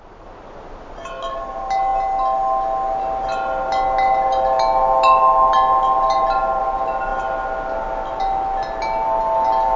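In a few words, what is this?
wind chime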